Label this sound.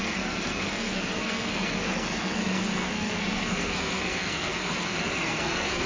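engine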